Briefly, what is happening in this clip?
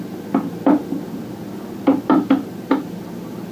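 About a dozen short, sharp knocks or taps at uneven intervals, some close together in pairs and clusters, over a steady low hum.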